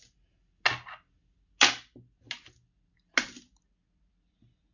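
Small stones clicking against each other as pebbles are handled and picked through: about five sharp stone-on-stone knocks, the last one about three and a half seconds in.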